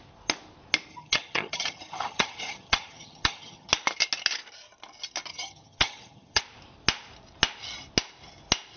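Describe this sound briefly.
Hammer blows forging a hot steel cleaver blade on a steel post anvil.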